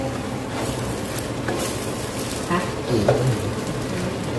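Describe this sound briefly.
Wooden spatula stirring and tossing rice noodles with meat and vegetables in a frying pan over a faint sizzle.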